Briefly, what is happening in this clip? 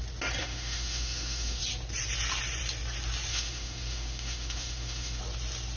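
Folded flour tortilla frying in a little oil in a stainless steel skillet, a steady sizzle.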